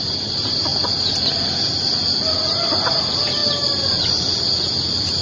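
Free-ranging chickens calling softly a few times, mostly in the middle, over a steady high drone of insects.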